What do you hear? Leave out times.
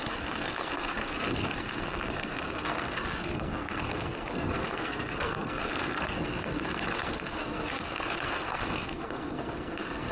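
Mountain bike rolling over a loose gravel trail: a steady crunch of tyres on gravel, with the bike's parts rattling in many small clicks and knocks over the bumps.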